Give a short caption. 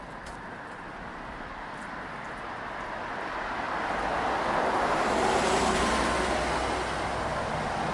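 Road traffic on a multi-lane city street: a steady hum of cars.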